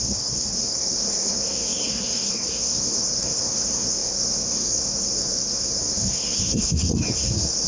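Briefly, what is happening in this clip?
Steady high-pitched chorus of crickets.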